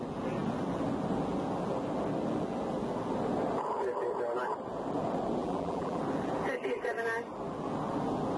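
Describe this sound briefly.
Steady rush of highway traffic passing close by, with wind noise on the microphone.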